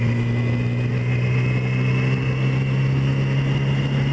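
2007 Yamaha YZF-R6's 599 cc inline-four engine running at steady revs while riding, its pitch rising slightly, heard from a helmet-mounted camera.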